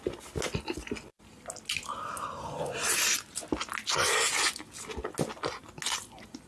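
Close-miked biting, crunching and chewing of a crispy fried-chicken burger. There are sharp separate crunches, and a denser run of crunchy chewing from about one and a half seconds in to nearly five.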